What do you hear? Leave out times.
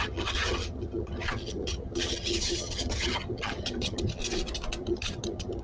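Sublimation transfer paper rustling and crinkling, with many light irregular clicks and taps, as hands smooth and tape it onto a satin stole, over a faint steady hum.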